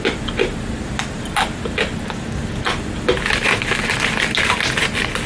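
Crunching of a thin Pretz fried-chicken-flavoured biscuit stick being chewed, scattered crisp clicks, then the crinkle of a foil snack packet as fingers rummage in it from about three seconds in.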